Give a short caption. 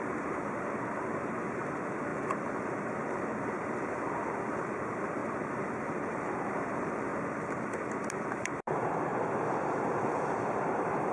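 Steady in-cabin drone of tyre and engine noise from an Audi A4 2.0 TDI Avant, its four-cylinder diesel turning over lightly while cruising at 80 km/h in sixth gear.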